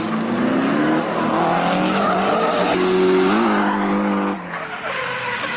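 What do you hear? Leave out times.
Drift car engines revving up and down with tires skidding as the cars slide sideways.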